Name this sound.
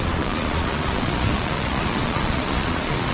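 stream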